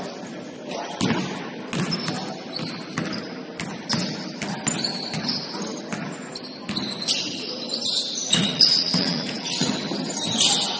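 Basketball game play on an indoor court: the ball bouncing, with scattered knocks and short high squeaks.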